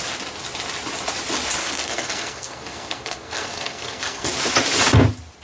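Rustling and crinkling of a shrink-wrapped cardboard box of firecrackers being handled beside its cardboard carton, with a louder knock about five seconds in.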